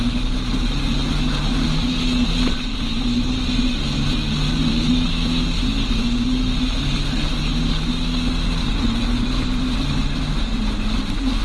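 Vehicle engine running steadily at cruising speed, its hum shifting slightly in pitch now and then, under wind rushing over the camera's microphone and road noise.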